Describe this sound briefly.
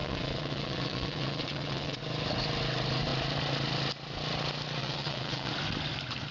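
Engine of a Leshy two-wheel-drive mud motorcycle running and pulling steadily as it rides through mud and puddles, with a few sudden short breaks where the sound drops out and comes back.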